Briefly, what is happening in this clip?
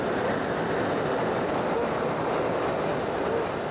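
Steady rush of airflow inside a glider's cockpit during aerotow behind a towplane. It is an even, unchanging noise.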